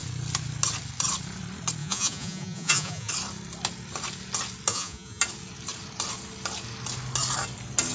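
Metal spoon scraping and clinking against an aluminium wok as diced potatoes and onion are stir-fried in oil, with a light sizzle underneath. The clinks come irregularly, about two or three a second.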